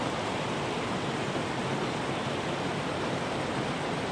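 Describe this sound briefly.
Mountain creek rushing over rocks and under fallen logs.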